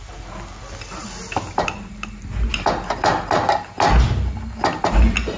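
Rolling pin knocking and clacking on a wooden board as paratha dough is rolled out. A run of sharp taps starts about one and a half seconds in, with a few duller thumps among them.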